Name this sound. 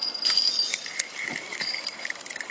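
bite bell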